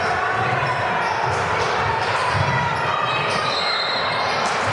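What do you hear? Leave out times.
Basketball thudding on the hardwood court a few times, over steady crowd chatter in a gymnasium.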